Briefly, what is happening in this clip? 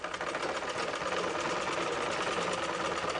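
Black domestic sewing machine stitching a seam through cotton fabric, its needle running in a rapid, even ticking rhythm.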